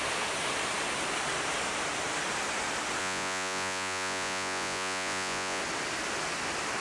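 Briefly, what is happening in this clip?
Waterfall: falling water rushing steadily, with no breaks.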